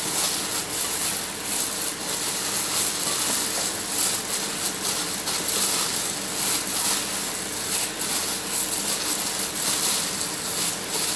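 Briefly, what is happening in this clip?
Plastic-gloved hand squishing and kneading a mashed potato and egg mixture in a glass bowl.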